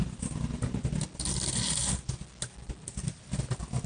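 Satin ribbon being pulled through the weave of vagonite fabric and the cloth being handled: soft rustling and scraping, with one longer swishing pull about one and a half seconds in.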